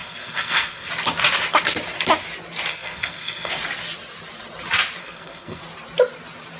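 Light taps of a felt-tip marker dabbing on paper on a table, a few scattered clicks over several seconds, over a faint steady hum.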